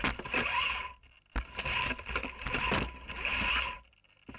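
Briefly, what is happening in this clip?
Small electric motor of a radio-controlled model car whining in repeated bursts of throttle as it drives over twigs and forest litter.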